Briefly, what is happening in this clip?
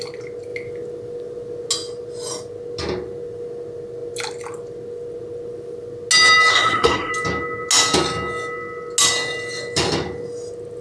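Metal ladle clinking against a wok and a stainless steel strainer while ginger water is ladled through: about a dozen sharp metallic clinks, several ringing briefly.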